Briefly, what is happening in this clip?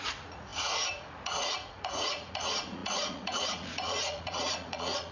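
A steel mill file rasping in rapid, repeated strokes across the edge of an old double-bitted axe head, grinding a chipped, dull bit back to a rough working edge.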